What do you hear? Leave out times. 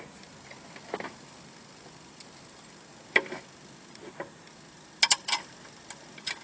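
Scattered metal clicks and clinks from a new exhaust pipe being fitted and fastened under a 125 cc scooter, with a few quick clusters of sharper clicks.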